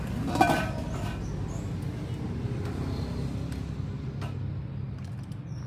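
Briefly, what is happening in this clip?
Enamel pot, lid and ladle clinking while hot mung bean porridge is dished out.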